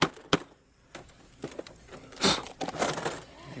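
Wire-mesh cage traps clicking and rattling as juvenile squirrels scramble from a colony trap into a cage trap. Two sharp clicks come just after the start, then irregular scraping and rattling, loudest about halfway through.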